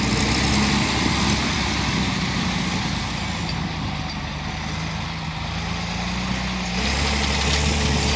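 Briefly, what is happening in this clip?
John Deere 8520 tractor's six-cylinder diesel engine working hard while pulling a five-furrow reversible plough through the soil. The engine note dips and recovers a few times, with a steady rush of noise underneath.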